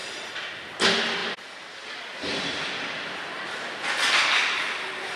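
Ice hockey play in a rink: skates scraping the ice and sticks and puck knocking, with a sharp knock about a second in and a hissing scrape of skates on ice near the middle.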